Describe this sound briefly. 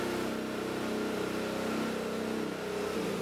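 A small engine running steadily, driving a power sprayer that pumps disinfectant through hoses.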